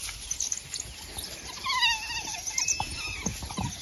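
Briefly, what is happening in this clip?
African wild dogs giving faint, high-pitched twittering calls: short rising and falling squeaks repeated throughout.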